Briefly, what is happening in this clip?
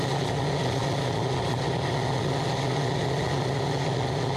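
Waste oil burner running steadily, its blower fan and oil flame making a constant low hum with a rushing noise over it.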